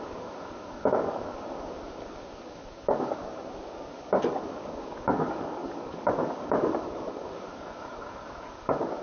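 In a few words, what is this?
fireworks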